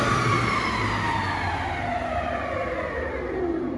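Martin T25 spindle moulder's spindle and motor running down after switch-off: a whine of several tones falls steadily in pitch and fades over the four seconds.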